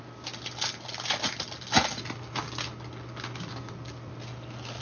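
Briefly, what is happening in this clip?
Handling of Panini Prizm basketball trading cards and their foil pack wrapper.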